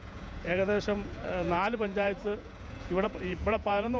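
A man talking, with a low steady rumble of road traffic behind the speech.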